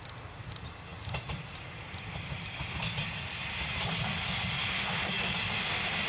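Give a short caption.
Two-car JR Kururi Line diesel railcar set, a KiHa 30 and a KiHa 38, approaching and passing.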